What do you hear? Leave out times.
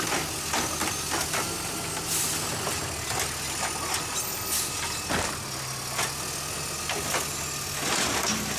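Natural-gas automated side-loader garbage truck running while its hydraulic arm lifts a wheeled trash cart and tips it into the hopper. The engine note steps up and down as the arm works, and about six loud clanks and bangs come as the cart is slammed to shake the trash out.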